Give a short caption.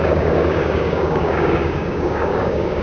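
UH-60 Black Hawk-type twin-turbine helicopter flying past, its rotors beating steadily over a low hum.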